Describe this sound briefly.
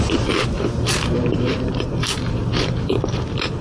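Close-miked crunching as a person bites into and chews crisp chocolate-coated biscuit snacks.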